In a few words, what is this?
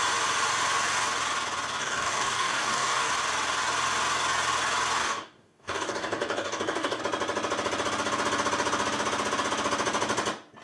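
hydraulic press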